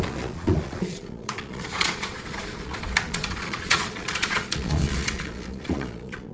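A couple of soft footsteps at the start, then faint rustling and light irregular ticking of paper being handled on a table.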